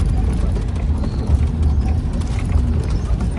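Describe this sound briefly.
A vehicle engine running with a steady low rumble, with scattered clicks and knocks over it.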